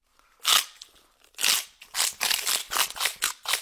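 Mouthful of blue rolled tortilla chips (Takis Blue Heat) being bitten and chewed. Two loud crunches come about a second apart, then quick, steady crunching chews fill the rest.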